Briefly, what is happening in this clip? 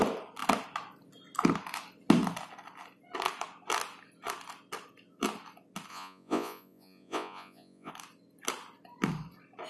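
A slate pencil being bitten and chewed: a run of sharp, dry crunches and crackles.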